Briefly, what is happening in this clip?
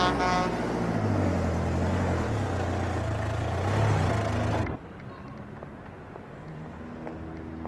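Engine running with shifting revs.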